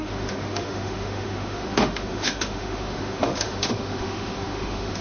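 A few short, sharp clicks and taps from hands working plastic plugs and buttons on a boat's tank-monitor and switch panel, over a steady low hum.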